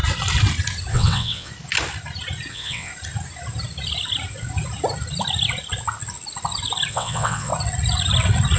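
A baitcasting reel winding a lure back in, with light ticks through the retrieve and one sharp click about one and a half seconds in. Wind rumbles on the microphone throughout, and a faint, high, steady whine joins about five and a half seconds in.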